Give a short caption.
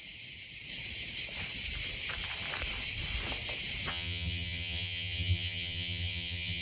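Cicadas calling: a dense, high, fast-pulsing buzz.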